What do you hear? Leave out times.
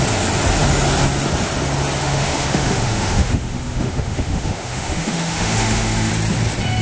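Sea waves breaking and washing over shoreline boulders, with wind rushing across the microphone.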